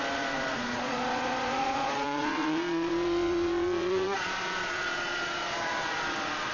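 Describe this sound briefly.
Motorcycle engine at racing speed, heard from on board: the revs drop and climb again several times as it brakes into corners and accelerates out.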